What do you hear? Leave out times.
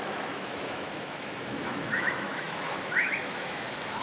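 Heavy thunderstorm rain pouring down, a steady even hiss.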